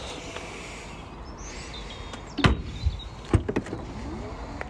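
The opening rear glass of a BMW F31 Touring's split tailgate is pulled down and shut with a loud knock about two and a half seconds in. A second sharp knock and clicks follow from the tailgate latch, then the power tailgate's motor whirs as it begins to lift.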